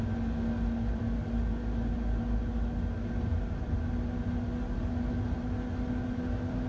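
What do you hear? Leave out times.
Electric train running uphill on snow-covered track, heard from the driver's cab: a steady low rumble of wheels on rail under a steady motor hum that creeps slightly upward in pitch.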